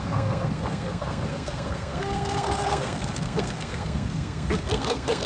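Pro Boat Miss Geico 17 radio-controlled boat running at speed across the water, a steady hiss of spray and hull on the water, with a run of sharp slaps near the end.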